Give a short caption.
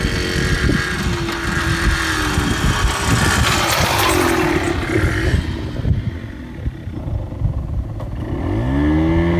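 Yamaha TDR 125 motorcycle's two-stroke single-cylinder engine, ridden around the camera.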